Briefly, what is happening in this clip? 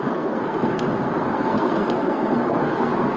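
Steady road and engine noise of a car driving at city speed, heard from inside the cabin, with a few faint clicks now and then.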